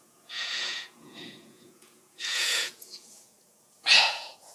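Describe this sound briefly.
A person breathing close to the microphone: about six separate breaths.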